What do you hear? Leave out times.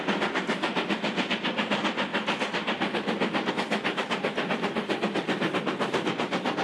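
Steam locomotive working hard, its exhaust beats coming in a fast steady rhythm.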